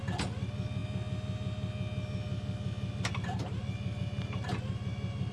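Tow truck's engine idling while its remote-controlled wheel lift extends under a car: a steady whine sits over the engine's low running, with a clunk about half a second in and two more past the middle as the lift moves and stops.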